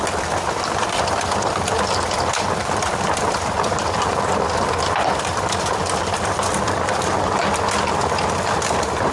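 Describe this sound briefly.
Fire crackling: a steady soft hiss with many small crackles and a few louder pops scattered through.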